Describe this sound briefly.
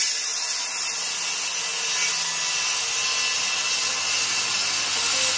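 Power saw cutting through a plywood panel along a clamped guide, a steady high-pitched hiss.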